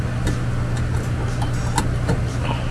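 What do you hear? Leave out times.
A few sharp clicks and taps.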